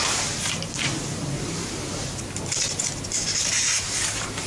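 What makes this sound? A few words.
paper pages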